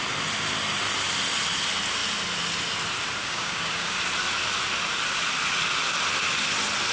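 City road traffic: a steady hiss of tyres on wet road.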